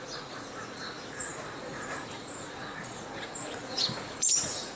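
Small birds chirping: a scatter of short, high chirps, with the loudest, quick downward-sweeping calls about four seconds in.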